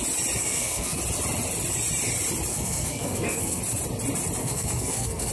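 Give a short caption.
Stick-welding arc of a 1/8-inch 7018 electrode burning steadily on steel plate, a continuous rough hiss strongest in the highs, over a steady low rumble.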